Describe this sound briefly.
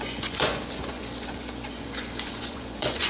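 A metal spoon clinks and knocks against a speckled enamel stockpot as a pot of goulash is worked: about a dozen sharp clinks at irregular intervals over a steady low hum.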